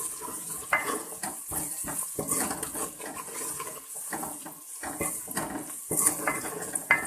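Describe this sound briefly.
A ladle stirring masala frying in oil in an aluminium pot, scraping and knocking against the pot's sides in quick, irregular strokes with a short metallic ring. The frying hisses underneath.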